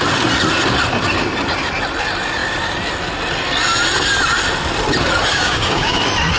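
Radio-controlled monster trucks racing on dirt, their motors whining up and down with the throttle, with sharp knocks as they hit the ramps and obstacles.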